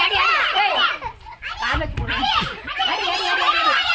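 Children's voices shouting and chattering over one another, with a short lull about one and a half seconds in.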